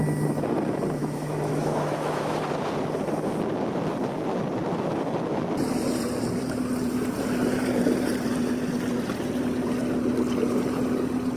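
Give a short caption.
A 90 hp outboard motor running at speed, with a steady drone over the rush of water and wind on the microphone.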